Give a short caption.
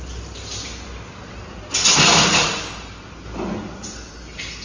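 Water running and splashing in a kitchen sink as someone washes up.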